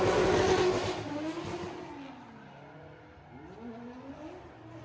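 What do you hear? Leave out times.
A drift car's engine revving up and down over and over.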